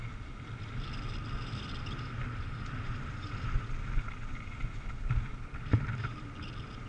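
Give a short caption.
Mountain bike riding over a rough dirt trail.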